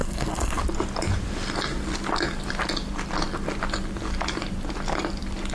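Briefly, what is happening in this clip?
Close-up chewing and biting of a filled Yorkshire pudding: soft, wet mouth sounds with many small clicks and a few louder crunchy ones scattered through.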